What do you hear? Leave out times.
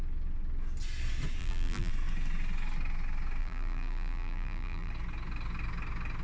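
Scania OmniLink CK270UB city bus running with a steady low rumble.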